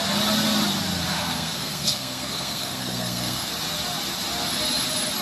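Diesel truck engine running steadily as the truck edges along a muddy track. Two short sharp hisses of air, one at the start and one about one and a half seconds in.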